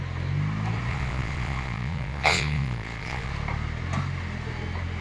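Tube-frame rock crawler buggy's engine revving up and down as the buggy climbs over boulders, with one short sharp sound about two and a half seconds in.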